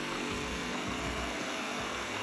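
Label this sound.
jigsaw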